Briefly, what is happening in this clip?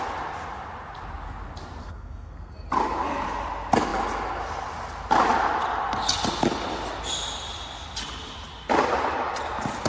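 Tennis rally on an indoor hard court.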